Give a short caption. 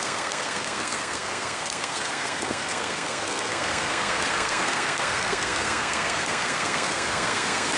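Steady rain falling, a dense hiss dotted with sharper ticks of single drops; it slowly swells and eases.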